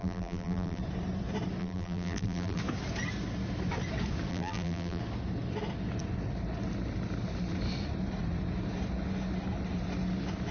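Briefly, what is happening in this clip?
Vehicle engine running steadily, a constant low hum with no change in pace, from a vehicle moving through a flooded street.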